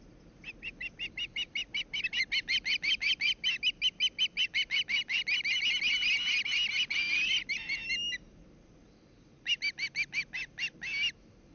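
Osprey calling at the nest: a rapid series of short high chirps, about five or six a second, that swells louder, stops about 8.1 seconds in, and resumes for a shorter bout near the end.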